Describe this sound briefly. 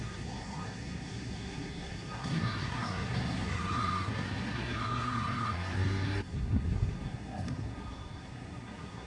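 Outdoor street sound in several short segments that cut in and out abruptly.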